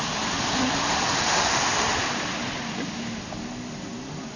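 Surf and wind rushing over the microphone, with a steady low hum underneath. The rush swells about one and a half seconds in and eases toward the end.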